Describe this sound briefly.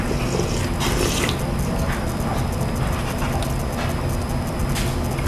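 Spoon dipping and stirring in broth in an instant ramen bowl: a few faint scrapes and small liquid sounds over a steady low room hum.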